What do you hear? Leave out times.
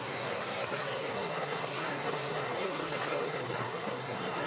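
A field of GM Crate dirt late model race cars running together at racing speed, their crate small-block V8s making a loud, steady, unbroken drone.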